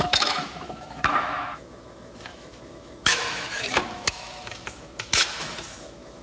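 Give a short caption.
Slate cracking and snapping as it is split into thin sheets and cut to size on a slate-dressing machine.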